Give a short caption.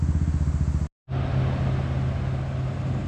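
Engine idling steadily with a fast, even pulse.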